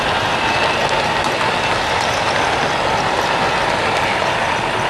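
Model passenger train running along the layout track: a steady running noise with a few sharp light clicks about one to two seconds in.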